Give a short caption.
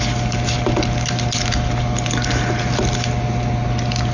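Scattered small plastic clicks and taps from the parts of a Viofo A119 dashcam's housing being handled and fitted together by gloved hands, with light rustling.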